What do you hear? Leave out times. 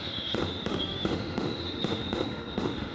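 Fireworks going off in rapid succession: many sharp bangs and crackles.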